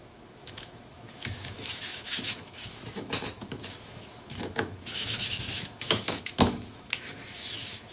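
Paper being smoothed and burnished by hand and with a bone folder: irregular dry rubbing strokes of hands and tool over glued paper strips on cardstock. The strokes start about a second in, and there is one sharp knock about two-thirds of the way through.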